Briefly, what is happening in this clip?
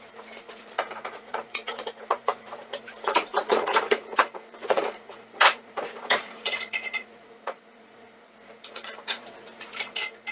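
Steel parts and bars clanking and scraping together as they are lifted out of an electrolysis rust-removal tank, with water sloshing. A steady low hum sits underneath.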